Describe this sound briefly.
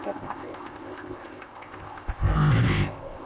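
Water trickling and dripping over rocks.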